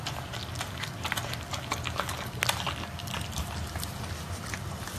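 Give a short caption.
Pit bull chewing and gnawing a raw half chicken.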